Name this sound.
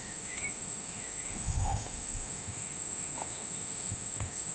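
insects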